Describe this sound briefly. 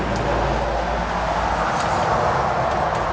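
Motor vehicle traffic.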